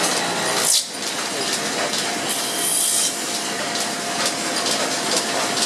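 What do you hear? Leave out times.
Belt-driven bobbin-making machinery running with a steady clatter and a constant whine.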